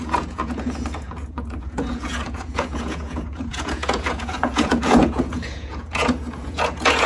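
Irregular light clicks, taps and rattles of plastic and a circuit board being handled as a mini split indoor unit's control board is fitted back into its plastic housing, with one louder knock about five seconds in.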